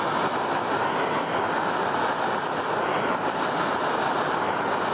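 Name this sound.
gas torch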